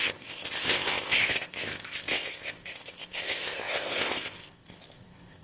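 Gift wrapping paper and tissue paper being torn open and crumpled by hand, a run of loud rustling rips that stops about four and a half seconds in.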